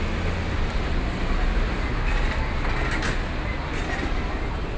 Dazhi Road, Taipei City - Drink Shops
Drink Shops
Binaural recordings
Zoom H4n+ Soundman OKM II
16 February 2014, 18:31